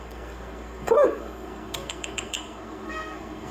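A domestic cat meows once, a short call that rises and falls, about a second in. A quick run of light clicks follows, then a faint higher call near the end.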